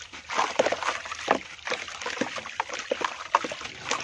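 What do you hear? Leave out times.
A dry, dusty block being squeezed and crumbled by hand in a plastic tub of water: crackling crumbles, sloshing and splashing water.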